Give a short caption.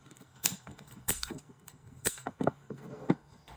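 Diagonal cutters snipping off the protruding ends of metal repair staples set into a plastic drill housing: a string of sharp snips at irregular intervals.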